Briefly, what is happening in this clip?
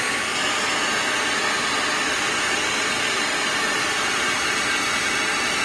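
Handheld hair dryer blowing steadily on a leather knife sheath to warm the shoe grease into the leather. Its rushing air and faint motor whine change tone slightly now and then as the dryer is moved over the sheath.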